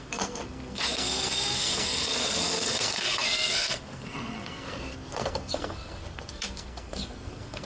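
Cordless drill driving a mounting screw into wooden trim. It starts about a second in, runs steadily with a whine for about three seconds, then stops. A few clicks and taps follow as the screw and bracket are handled.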